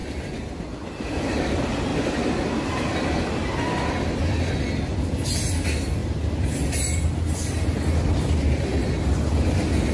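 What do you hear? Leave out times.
Freight train passing at close range.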